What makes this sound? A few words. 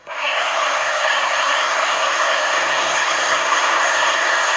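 hand mixer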